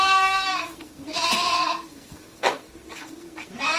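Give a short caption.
Zwartbles lambs bleating at bottle-feeding time.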